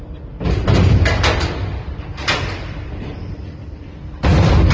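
Hinged metal electrical-cabinet doors being swung shut: a run of rattling knocks about a second in, a lighter knock, then a loud bang near the end as a door shuts.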